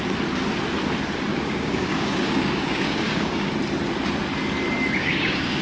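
Steady low drone of a distant patrol vessel running at speed, mixed with the wash of the sea and wind on the microphone. A short high whistle sounds about four and a half seconds in.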